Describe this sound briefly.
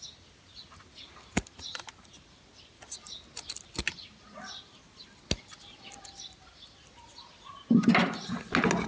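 Hands handling small plastic parts of a Saeco coffee machine.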